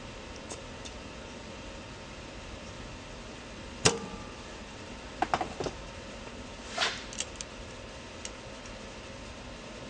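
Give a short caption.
Small metal distributor parts being handled by hand: scattered sharp clicks and taps of screws and the points plate.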